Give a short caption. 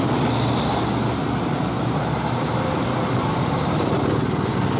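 Container truck's diesel engine pulling steadily up a climb and passing close by, its note dropping lower as it goes past.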